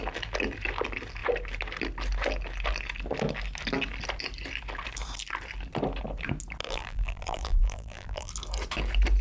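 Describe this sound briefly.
Close-up chewing of sauced Korean fried chicken (yangnyeom chicken): crunchy, crackling bites of the fried coating, chewed with the mouth closed, in irregular clicks throughout.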